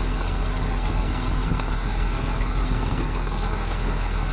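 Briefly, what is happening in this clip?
An engine running steadily at an even pitch, with a constant low rumble and a thin, steady high tone above it.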